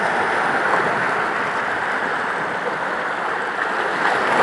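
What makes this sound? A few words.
waves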